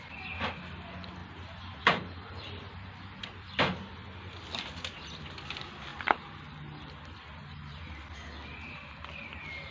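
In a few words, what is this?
animal call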